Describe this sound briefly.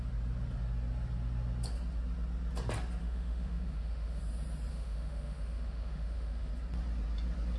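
A steady low machine hum in a tyre shop, with a few sharp clicks and knocks from the tyre and wheel being handled.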